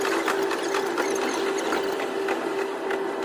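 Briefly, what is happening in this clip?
KiHa 122 series diesel railcar running, its sound sped up to double speed.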